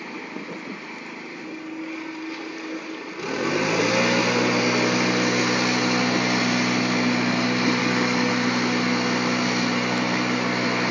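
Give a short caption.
Stihl leaf blower engine driving a jet canoe: idling.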